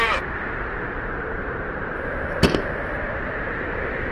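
A steady rushing noise throughout, with a pitched tone cutting off just after the start and a single sharp click about two and a half seconds in.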